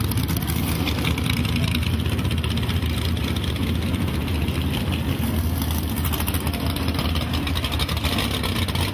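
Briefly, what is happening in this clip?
Small-block V8 drag-car engines revving, the pitch rising and falling in repeated blips.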